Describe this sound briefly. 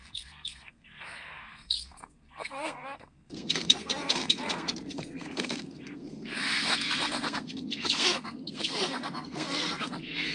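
Great bowerbirds giving repeated harsh, rasping calls at their bower during a male's display.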